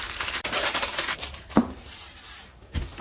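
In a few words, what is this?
plastic wrap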